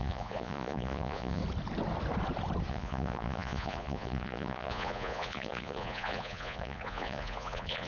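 Kayak paddle strokes: the blades dipping and pulling through the water with irregular splashes and drips, over low wind noise on the microphone.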